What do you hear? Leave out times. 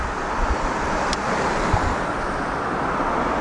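Shallow river running over gravel riffles, a steady rush of water, with wind buffeting the microphone.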